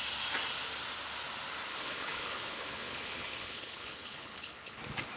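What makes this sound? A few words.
rice washing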